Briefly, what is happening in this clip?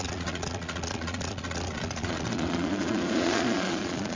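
Drag-race Chevy Nova SS engine running at the starting line with a rapid, even pulse.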